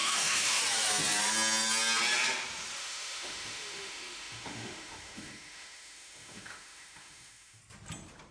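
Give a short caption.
Angle grinder cutting into steel body metal in three passes, its motor pitch wavering and sagging under load. After each of the first and last passes, the disc winds down slowly with a falling whine.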